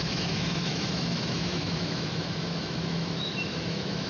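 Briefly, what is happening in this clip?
Street traffic on a wet road: motorbikes and cars passing steadily, with tyre hiss.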